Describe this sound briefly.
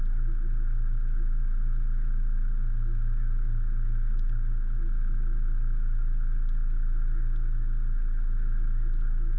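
Off-road 4x4's diesel engine idling steadily and loud.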